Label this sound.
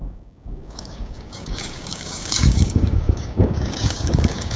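plastic wrap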